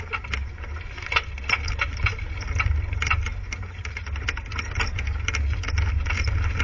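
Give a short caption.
Wind on the microphone as a constant low rumble, with water rushing and splashing along the hull of a sailboat under sail, and many scattered small clicks and knocks.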